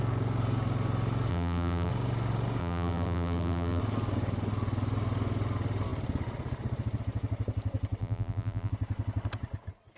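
A four-wheeler ATV engine running as the ATV rolls along. About six seconds in it drops to an even, pulsing idle, and it stops just before the end.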